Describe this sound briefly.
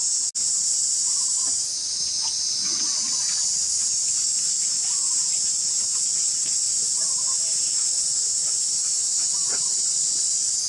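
Loud, steady high-pitched chorus of insects.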